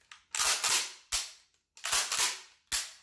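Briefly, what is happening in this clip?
Kel-Tec KSG pump-action shotgun being cycled after reassembly: the pump is racked several times, giving sharp metallic clacks in quick groups with a few lone clicks between.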